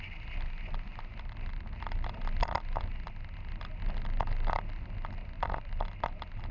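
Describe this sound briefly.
Car driving along a gravel dirt road: a steady low rumble of tyres and wind.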